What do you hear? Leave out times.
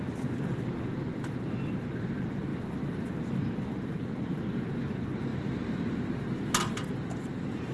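Steady low rumble of rooftop HVAC air-handling machinery running.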